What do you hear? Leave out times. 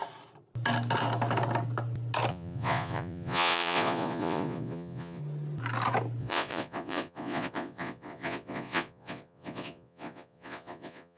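Hard dry snacks clattering and rattling into clear plastic storage containers, in several rushing pours with scattered clicks of single pieces between them.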